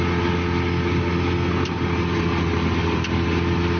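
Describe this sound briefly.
Rans S6ES Coyote microlight's engine idling steadily, heard from the cockpit.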